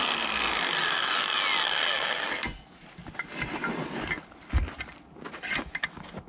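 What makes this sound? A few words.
angle grinder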